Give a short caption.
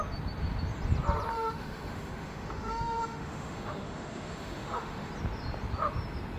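Waterfowl giving about six short honking calls, spread out with pauses between them, over a steady low rumble of wind on the microphone. Small birds chirp faintly.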